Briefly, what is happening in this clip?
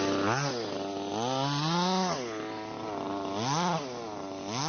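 Several radio-controlled buggies running flat out, their small motors revving up and down again and again with a buzzy, chainsaw-like note that rises and falls in pitch as they race and jump.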